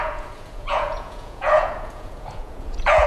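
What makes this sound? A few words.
shotgun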